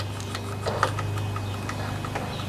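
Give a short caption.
Needle-nose pliers clicking and scraping as they grip and twist a stuck rubber fuel line off the fuel pump's fitting.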